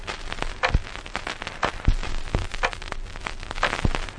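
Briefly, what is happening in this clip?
Sea waves washing in.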